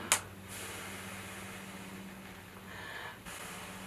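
A person blowing steadily into the mouth of a plastic water bottle, forcing air through a soap-soaked washcloth stretched over its cut end to push out a bubble snake. After a short click at the start, it is one long, faint breath of about three seconds that stops abruptly shortly before the end, over a low steady hum.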